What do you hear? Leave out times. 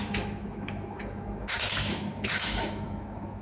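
Handheld fiber-laser welder spot-welding a sheet-metal panel seam.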